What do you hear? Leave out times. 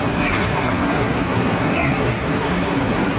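Steady outdoor noise of wind and distant traffic.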